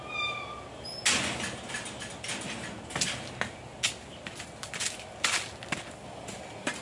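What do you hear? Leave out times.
Irregular knocks, clatter and scuffing of someone walking in rubber boots while carrying a long-handled digging tool and a sheet of cardboard.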